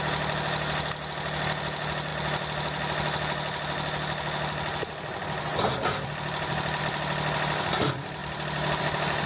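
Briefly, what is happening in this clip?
Compact front-loader tractor's engine idling steadily.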